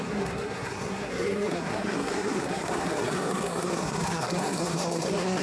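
Märklin H0 model railcar (class 515) running on the track: small electric motor humming, with the wheels rattling and clicking over the rail joints, growing louder as it comes close and passes.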